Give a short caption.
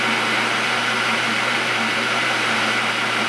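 Metal lathe running steadily while a turning tool takes a cut along 12L14 steel bar stock, bringing it down toward piston size. A steady hum of several held tones over a noisy hiss, unchanging throughout.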